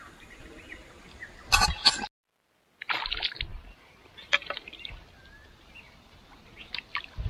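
Brief water splashing and sloshing at the pond's edge in two short bursts, about one and a half and three seconds in. Between them the sound cuts out completely for under a second.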